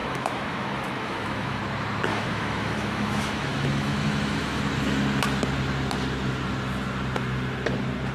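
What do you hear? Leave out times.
Sharp knocks of softballs being hit and caught in a leather glove during a ground-ball fielding drill, about nine at uneven intervals.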